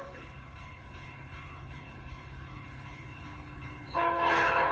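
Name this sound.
train horn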